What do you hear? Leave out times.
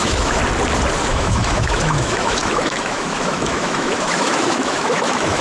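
Moving river water: a steady rushing hiss, with a few short sharp splashes or knocks.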